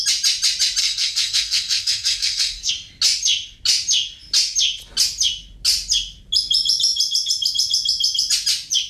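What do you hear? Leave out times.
Long-tailed shrike singing.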